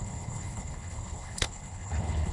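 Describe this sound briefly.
A spinning reel being cranked on a retrieve, heard as a low steady rumble, under a steady high insect drone.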